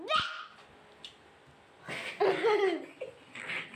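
A small child's high-pitched voice in three short bursts of babbling and laughter, the longest about halfway through.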